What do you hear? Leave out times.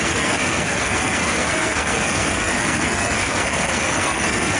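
Steady rushing roar of a large waterfall in monsoon spate, mixed with heavy rain falling through the forest.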